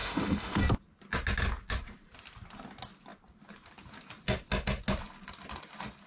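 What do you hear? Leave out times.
An aluminium boat hatch frame and its glass being handled and fitted, making irregular light clicks and taps.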